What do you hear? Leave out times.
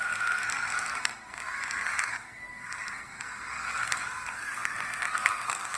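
Small DC gear motors of a two-wheeled robot car running, a geared whine whose pitch wavers up and down as the joystick changes speed and direction.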